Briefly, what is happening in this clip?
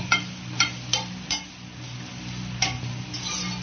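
Steel spatula stirring steamed ragi puttu through a fried onion-and-chilli tempering in a kadai, scraping and clinking against the pan at irregular intervals over a light sizzle.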